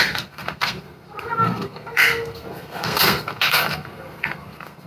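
Batteries being pushed into a plastic toy car's battery compartment and its cover snapped shut: a series of irregular sharp plastic clicks and knocks.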